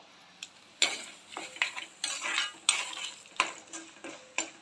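Steel ladle stirring and scraping around a metal kadai as peanuts, curry leaves and chillies fry in oil with turmeric, the tempering for lemon rice. A series of irregular scrapes and clinks, about two a second, begins about half a second in over a faint sizzle.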